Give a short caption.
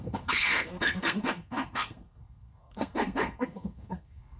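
Young macaque monkeys calling to each other in quick runs of short squeaky calls.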